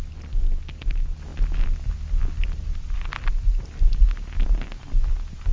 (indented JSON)
{
  "title": "Spankerenseweg, Leuvenheim, Netherlands - Soerensebeek",
  "date": "2020-05-05 14:29:00",
  "description": "2x Hydrophones underwater. Water stuff, footsteps and aeroplane.",
  "latitude": "52.07",
  "longitude": "6.12",
  "altitude": "10",
  "timezone": "Europe/Amsterdam"
}